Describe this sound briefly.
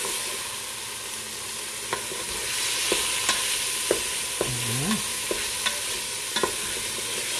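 Cubed chicken and diced onion sizzling in hot oil in a Ninja Foodi's inner pot on sauté. A wooden spoon stirs them, knocking against the pot in irregular sharp clicks.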